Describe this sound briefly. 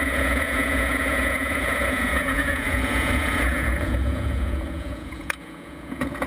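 In-car sound of an LMPC prototype's Chevrolet V8 at racing speed.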